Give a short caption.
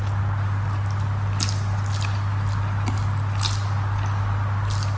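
Close-up eating sounds.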